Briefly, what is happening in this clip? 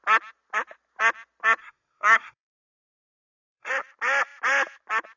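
Mallard ducks quacking.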